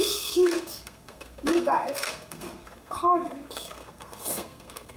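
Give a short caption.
Plastic clicks and clacks from a toy foam-dart blaster being worked by hand.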